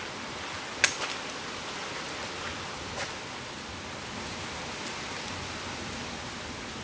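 Steady outdoor hiss, with one sharp click a little over half a second in and a softer click about three seconds in.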